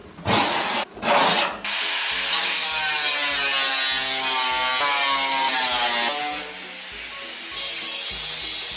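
Angle grinder cutting sheet metal from an old truck body panel, the motor's pitch sagging as the disc bites. Two short scraping bursts come first, then a long steady cut; it eases off for about a second, picks up again and cuts off suddenly near the end.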